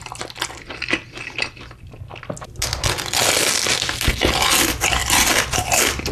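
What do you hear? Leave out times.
Close-miked chewing of sauced fried chicken.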